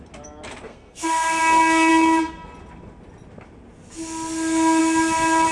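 A trolley car's air whistle sounds two long, steady blasts, the second one longer, as a warning for the street crossing just ahead. Each blast has a rushing hiss of air over its tone.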